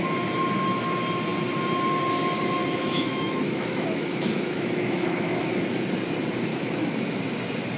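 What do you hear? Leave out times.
Automatic tunnel car wash equipment running: a steady wash of spraying water and turning brushes.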